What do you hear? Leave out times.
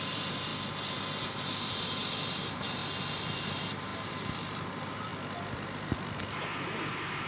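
Laser cutting machine at work cutting an acrylic sheet: a steady machine hum with an airy hiss on top.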